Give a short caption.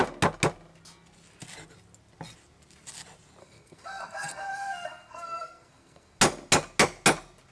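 Cleaver chopping lemongrass stalks on a wooden chopping block, sharp knocks in short clusters of two to four.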